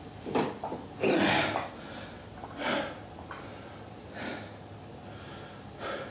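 A man's heavy breathing from exertion: short, forceful breaths roughly every second and a half, the loudest just under one and a half seconds in.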